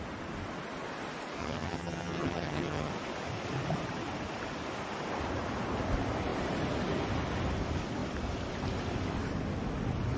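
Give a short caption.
Sea waves washing and splashing against a rocky shoreline, swelling and easing, with wind buffeting the microphone.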